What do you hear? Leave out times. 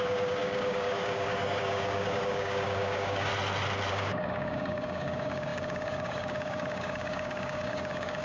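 Vertical milling machine cutting a steel spline part: a few clicks of metal being handled, a low motor hum.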